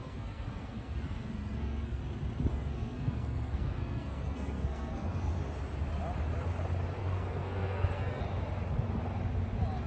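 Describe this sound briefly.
An engine running steadily at idle with a low drone, with faint voices in the background.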